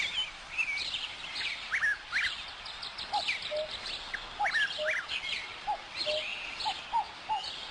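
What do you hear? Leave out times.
Many songbirds chirping and singing at once, short calls overlapping throughout.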